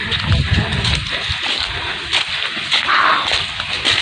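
Footsteps through grass and leaf litter, with low thuds in the first second or so and a brief rustle about three seconds in.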